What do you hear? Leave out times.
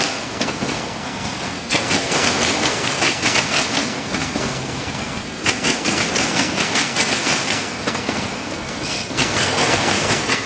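Freight train rolling past close by, its steel wheels clicking over the rail joints.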